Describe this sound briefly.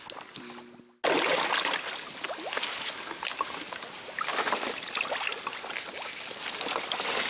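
Rubber boots wading through shallow, partly frozen pond water: irregular sloshing and splashing, with sharp clicks and cracks of thin ice breaking.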